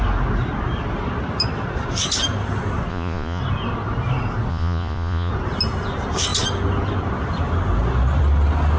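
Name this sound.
bird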